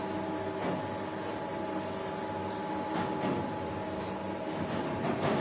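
Steady machine hum made of several held tones under an even hiss, unchanging throughout.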